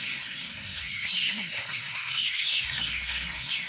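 Small birds chirping outdoors: repeated short, high, sweeping calls.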